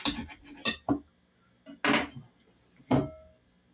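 Table knife clicking and knocking against a ceramic plate as a soft bun is cut through: a handful of short, sharp clicks spread over a few seconds, the last one, about three seconds in, a brief ringing clink.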